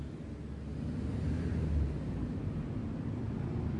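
Steady low rumble of vehicles, swelling for a moment about two seconds in.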